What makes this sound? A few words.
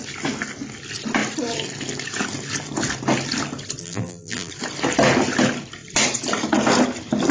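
dirt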